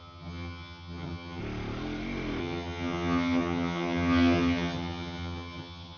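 KTM RC 200's single-cylinder engine revving hard under acceleration, its pitch climbing, dipping briefly at a gear change, climbing again to its loudest, then falling away as the throttle closes near the end.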